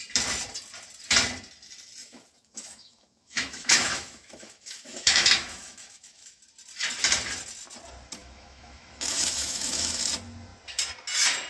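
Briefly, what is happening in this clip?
Steel bars of an iron window grille clinking and knocking as they are set in place.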